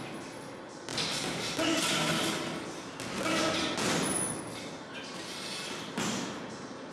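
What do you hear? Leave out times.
Boxing gloves punching a heavy bag and a hanging teardrop bag.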